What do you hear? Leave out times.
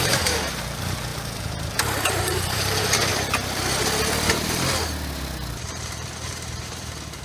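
MTD riding lawn tractor's engine revving up and down again and again under load as the tractor is driven against a tree stump.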